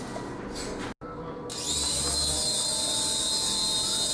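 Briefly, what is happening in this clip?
Infrared RC micro helicopter.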